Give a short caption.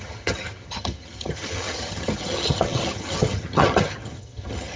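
Small handling noises in a quiet room: scattered light clicks, knocks and rustling.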